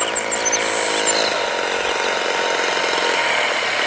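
Distant radio-controlled model airplane's glow engine running steadily overhead at low throttle, a faint even drone. Small birds chirp quickly and high-pitched during about the first second and a half.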